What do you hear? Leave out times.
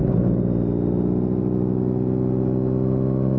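2019 Yamaha MT-09's 847 cc inline three-cylinder engine through an Akrapovic carbon full-system exhaust with no dB killer, ridden through bends.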